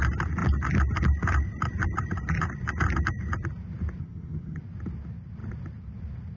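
Irregular clattering of a running airsoft player's rifle and gear, with footfalls, over a low wind rumble on a head-mounted camera's microphone. The clatter stops about three and a half seconds in, leaving only the quieter rumble.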